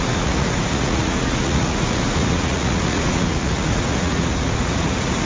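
Steady rush of fast, turbulent creek water: an even, loud hiss with no break and a restless low rumble underneath.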